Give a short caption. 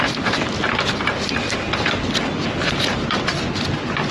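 A 1987 Porsche 944 fuel level sending unit being reassembled by gloved hands.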